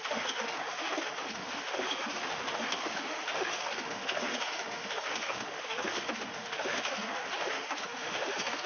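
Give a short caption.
Automatic bottle-feeding carton packing machine running: a steady, dense clatter of rapid clicks and knocks from its moving parts.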